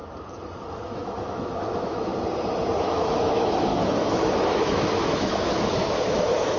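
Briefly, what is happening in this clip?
A Régio 2N double-deck electric multiple unit passing at speed.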